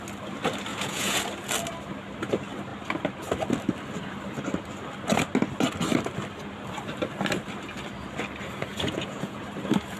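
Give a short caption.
Hands handling parts on a workbench: a cardboard parts box and small plastic bags of components rustling, with scattered clicks and taps in irregular bursts.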